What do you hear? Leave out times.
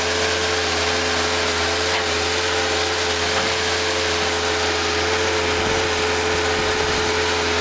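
Bobcat 753G skid-steer loader's diesel engine running hard with a steady whine.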